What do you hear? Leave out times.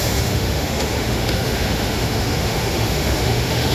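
Steady rush of water from a rock cascade fountain pouring into a pond.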